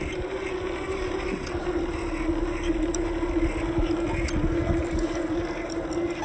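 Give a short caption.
The brushless electric drive of a 1/10 scale RC Land Rover Series III crawler whines steadily under load.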